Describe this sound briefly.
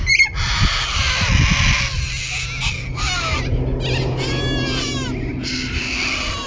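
A large flock of little corellas screeching and squawking, many harsh calls overlapping without a break.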